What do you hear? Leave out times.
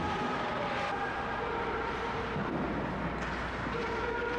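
Ice hockey game sound at rink level: a steady wash of skates on ice and rink noise.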